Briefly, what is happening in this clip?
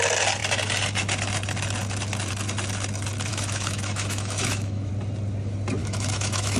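Self-serve coffee machine dropping ice cubes into a plastic cup, a loud clatter in two spells over the machine's steady hum.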